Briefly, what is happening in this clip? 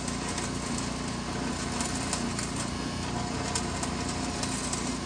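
Electric arc welding inside steel square tubing.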